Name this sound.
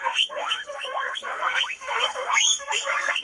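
guinea pig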